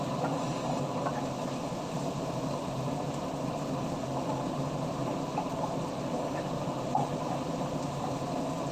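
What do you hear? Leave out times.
Chopped onions, ginger and garlic sizzling steadily in hot oil in a frying pan as they are stirred with a wooden spatula.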